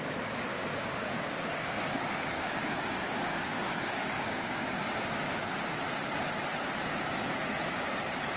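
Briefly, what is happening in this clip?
Shallow rocky river rushing steadily over stones and boulders.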